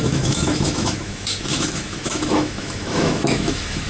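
Metal serving spatula and fork scraping and clicking against a glass baking dish while a portion of cheese-topped baked bread is lifted out, with a few separate clinks, the sharpest about three seconds in.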